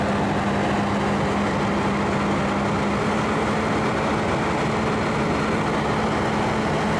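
Cat 350L excavator's diesel engine running steadily close by: a loud, continuous drone with a low hum that steps up slightly in pitch about two and a half seconds in.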